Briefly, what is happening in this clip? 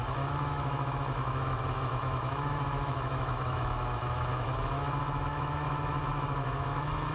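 Two-stroke chainsaw running at high revs while cutting through a large log, its pitch wavering as the chain bites.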